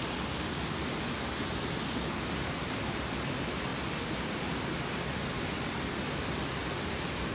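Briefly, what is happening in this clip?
Steady rush of a 25-foot waterfall and the rapids feeding it: a constant, even hiss of falling and churning water.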